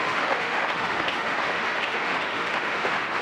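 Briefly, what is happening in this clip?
Audience applauding.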